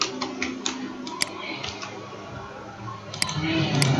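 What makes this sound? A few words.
keyboard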